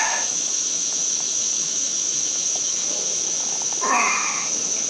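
Steady high-pitched drone of an insect chorus, with two short rough sounds, one right at the start and one about three and a half seconds in.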